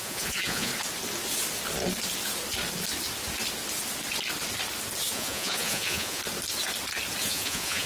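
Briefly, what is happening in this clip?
Spatula stirring lumps of creamed butter into thin wet batter in a glass bowl: an uneven run of short squelches and light scrapes against the glass.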